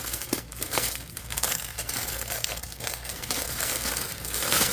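Clear plastic wrapping crinkling and rustling as hands open and pull it off a bundle of diamond-painting drill bags, a little louder near the end.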